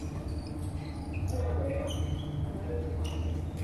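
Court shoes squeaking in short high chirps on a wooden sports-hall floor as badminton players move, with a couple of sharp clicks near the end, over a steady low hum.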